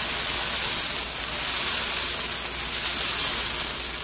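Dosa batter sizzling in a steady hiss on a hot, oiled cast-iron pan as it is spread out in circles with a ladle.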